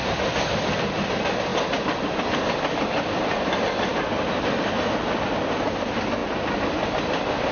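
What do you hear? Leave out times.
Freight train's covered hopper cars and tank cars rolling past on the rails, the wheels clattering steadily.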